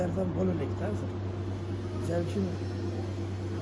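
A man talking over a steady low hum.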